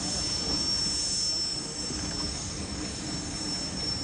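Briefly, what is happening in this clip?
Steam traction engine running with a steady low rumble and hiss, and a thin, constant high whine over it.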